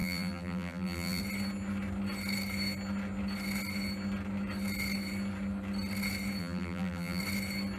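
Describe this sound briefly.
Metal lathe running, turning a friction-clutch pulley while a single-point tool takes a light skim of a thou or two off its friction surface to clean up a high spot that made the clutch drag.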